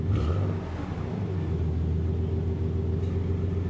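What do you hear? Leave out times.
1999 GMC Sierra's 4.3-litre Vortec V6 starting cold and idling through a Gibson 3-inch cat-back exhaust, heard at the tailpipe.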